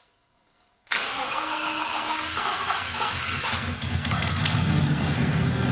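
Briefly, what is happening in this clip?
BMW E30 325i's M20 straight-six being started after four years laid up: the starter cranks it, it fires and settles into a steady idle.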